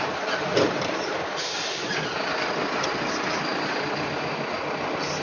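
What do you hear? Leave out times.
Busy city street ambience: a steady wash of traffic noise from cars, trucks and motorbikes.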